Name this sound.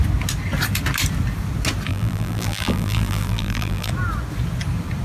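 hand tools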